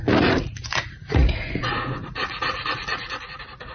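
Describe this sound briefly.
A yellow felt-tip marker scratching on paper in quick, short back-and-forth colouring strokes.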